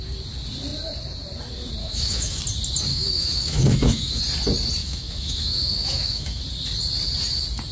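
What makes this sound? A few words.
insects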